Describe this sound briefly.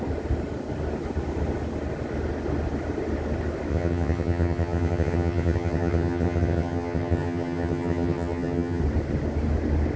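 Low, steady drone of a river ship's engines.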